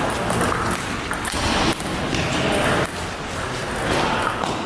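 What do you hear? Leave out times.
Table tennis balls striking paddles and the table, a run of sharp clicks at uneven intervals over the hall's background noise.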